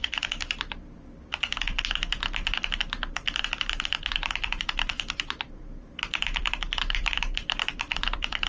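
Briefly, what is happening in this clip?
Fast, continuous typing on an F1-8X custom mechanical keyboard fitted with lubed Drop Holy Panda X tactile switches on an FR-4 plate in a foam-dampened polycarbonate-bottom case.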